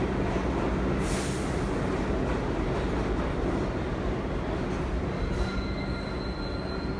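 R62A subway train pulling into the station and slowing to a stop, a loud steady rumble of steel wheels on rail. There is a short hiss about a second in, and thin high squeals in the last few seconds as it brakes.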